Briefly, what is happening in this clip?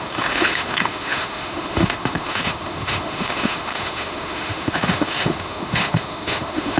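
Irregular knocks and scrapes of manual work with hand tools.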